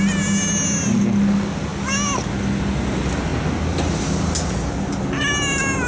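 Black-and-white domestic cat meowing three times: a drawn-out high meow, a short meow that rises and falls about two seconds in, and another long, slightly falling meow near the end. A low hum underneath fades out in the first second and a half.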